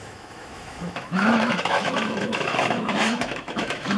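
Border Collie puppy growling in short repeated bursts while it mouths and pushes a plastic plant pot, with the pot scraping on tarmac. The sound starts after a quieter first second.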